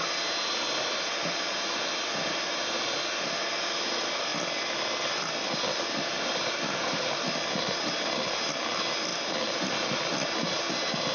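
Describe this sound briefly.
Electric hand mixer running steadily with a high whine, its beaters whipping cream in a stainless steel bowl, still short of peaks.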